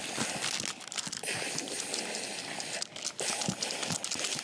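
Close-up handling noise: rustling and scraping with scattered clicks and taps as a plastic toy figure and the camera are rubbed and moved against a leather couch cushion.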